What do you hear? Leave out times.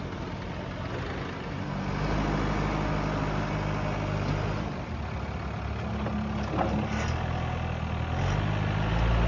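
Tractor diesel engines running and revving up and down.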